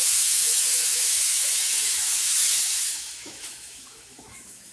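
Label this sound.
cooking pan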